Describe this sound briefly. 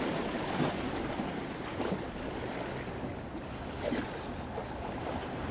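Waves washing and splashing against jetty rocks, a steady wash of surf with small splashes here and there, and wind rumbling on the microphone.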